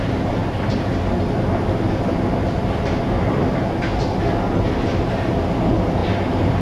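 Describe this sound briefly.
Steady running noise of a train or metro car heard from inside the carriage, with scattered clacks of the wheels over the rails.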